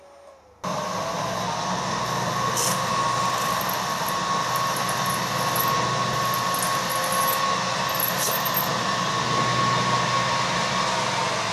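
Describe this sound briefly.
Milling machine spindle drilling a small cross hole through a brass pin for a split pin.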